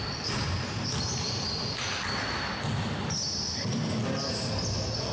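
A basketball being dribbled on a hardwood gym floor, a bounce roughly every second, echoing in the hall, with sneakers squeaking on the court now and then.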